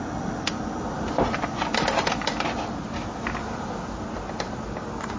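Plastic window-kit panel of a portable air conditioner being handled and seated in a sliding-window frame: a faint knock about a second in, then a quick run of plastic clicks, and a few light ticks later on.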